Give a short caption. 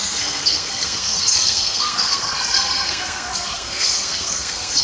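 Outdoor ambience of birds chirping: rapid high chirps run on throughout.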